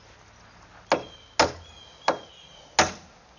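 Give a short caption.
Hammer driving nails into a wooden roof truss.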